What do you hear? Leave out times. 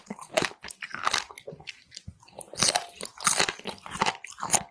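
Raw warty sea squirt (Styela plicata) being chewed close to the microphone.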